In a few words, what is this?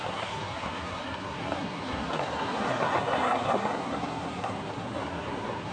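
road traffic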